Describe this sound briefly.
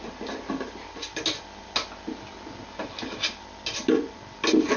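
Eight-week-old puppy barking in short, high yaps while playing with a plush toy.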